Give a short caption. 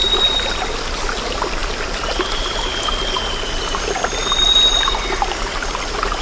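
Wild birdsong.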